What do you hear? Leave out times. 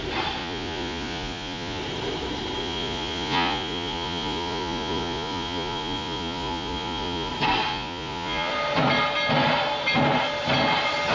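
Steam locomotive working.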